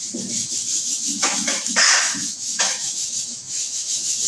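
A whiteboard being wiped clean by hand: a palm rubbing across the marker-covered surface in a series of short, faint swipes.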